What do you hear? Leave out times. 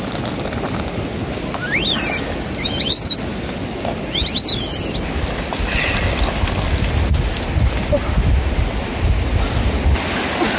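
Animal calls: four short calls, each sweeping quickly up in pitch, over a steady background hiss.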